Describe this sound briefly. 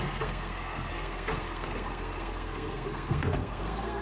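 Side-loading garbage truck's diesel engine running while its lifting arm works, with a couple of sharp knocks.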